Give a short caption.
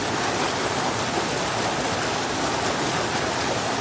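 Fast-flowing forest stream rushing and splashing down a small cascade over mossy boulders, a steady full rush of white water.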